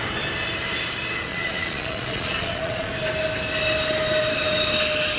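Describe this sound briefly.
Freight train of autorack cars rolling past, steel wheels squealing in several high, shifting pitches over a steady rumble of the wheels on the rails.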